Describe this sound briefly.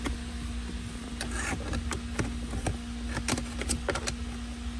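Scattered sharp clicks and knocks from dashboard parts and tools being handled while a car's dashboard is taken apart.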